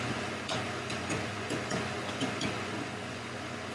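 A handful of faint, irregularly spaced clicks over the first three seconds, the first the sharpest, then only faint room hiss.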